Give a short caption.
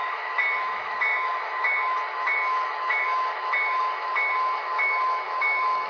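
Sound-equipped model diesel locomotives (Great Northern F-units) running.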